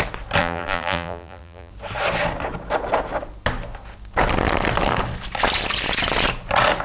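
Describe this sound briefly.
A deck of tarot cards being shuffled by hand: quick papery flicks and rustles in spells, with short lulls between them.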